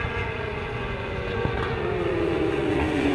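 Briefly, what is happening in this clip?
Racing sportbike engines at high revs as motorcycles go through a corner.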